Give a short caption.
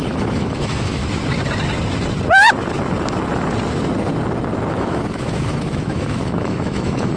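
Motorboat engine running steadily, with wind buffeting the microphone and water rushing past the hull.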